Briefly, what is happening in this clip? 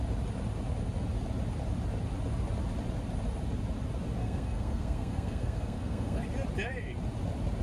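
Steady low drone of a semi truck's engine and tyres, heard inside the cab while driving on the highway.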